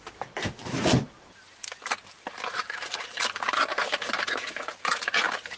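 Corrugated cardboard box flaps being pulled open and folded back: a thump about a second in, then irregular scraping and rustling of cardboard against cardboard.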